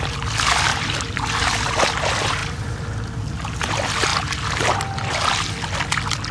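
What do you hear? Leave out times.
Shallow muddy water splashing and sloshing as bare feet wade and stir through it, in a series of irregular swishes.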